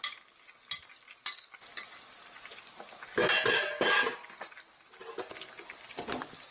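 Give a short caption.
Crushed shallots, tomato and ginger-garlic frying in hot coconut oil in a pan, a steady sizzle with scattered crackles and spoon clicks.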